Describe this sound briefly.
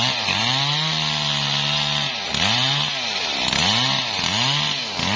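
Two-stroke chainsaw revved up and down repeatedly in quick blips.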